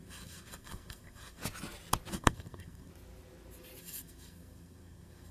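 Light handling noises, scraping and rustling, with two sharp taps about two seconds in, over a faint steady hum.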